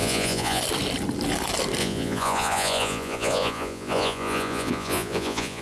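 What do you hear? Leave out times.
Close-miked eating sounds: biting and chewing, with irregular sharp crackles and clicks.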